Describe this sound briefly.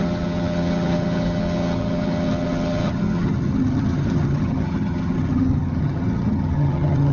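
Caterham Seven race car engine heard from on board, running steadily at high revs on a straight.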